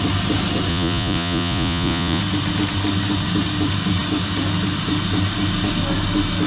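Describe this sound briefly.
Egg-and-breadcrumb-coated potato kababs shallow-frying in hot oil in a pan: a steady sizzle.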